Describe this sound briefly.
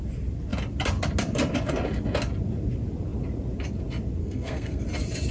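Light metallic clinks and clicks as the parts of a small portable metal wood stove are handled.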